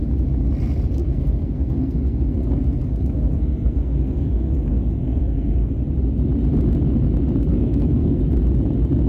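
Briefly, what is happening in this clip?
Steady low roar of an Airbus A321neo's engines and rushing air, heard from inside the passenger cabin during the climb after takeoff.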